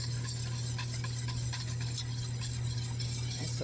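Wire whisk stirring a cold slurry of cornstarch and water in a stainless steel saucepan, its wires clicking and scraping quickly against the pan, over a steady low hum.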